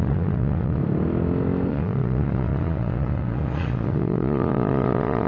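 Motorcycle engine running under way, with wind rumbling on the microphone. The engine note sags, then climbs about four seconds in as the bike speeds up, and holds steady at the higher pitch.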